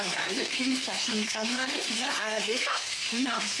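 Chicken pieces frying in oil in a nonstick pan: a steady sizzling hiss, with a woman's voice speaking over it for most of the time.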